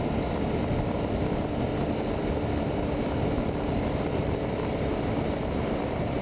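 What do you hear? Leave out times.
2009 BMW R1200GS's flat-twin boxer engine running steadily at road speed under wind noise, with the rattle of the broken camera mount.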